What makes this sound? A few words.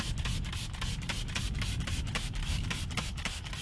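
spray bottle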